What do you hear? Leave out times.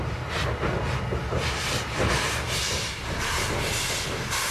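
Black River & Western steam locomotive working across a steel trestle.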